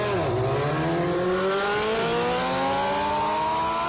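Two heavyweight sport motorcycles, a 1000 cc and a 1300 cc, launching side by side in a drag race. The engine note dips about half a second in as the bikes leave the line, then climbs steadily in pitch as they accelerate hard away.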